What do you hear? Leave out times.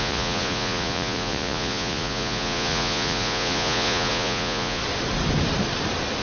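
Heavy rain falling steadily, a dense even hiss.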